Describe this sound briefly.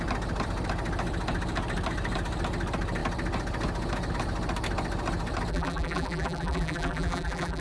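Tractor engine running steadily at a constant speed, driving a homemade wire-rope winch through a PTO cardan shaft.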